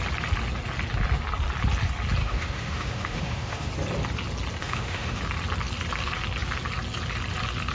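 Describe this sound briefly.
Hot oil sizzling and crackling steadily in a cast iron Mystery Pot as potato slices, jalapeños, bell pepper and onion fry.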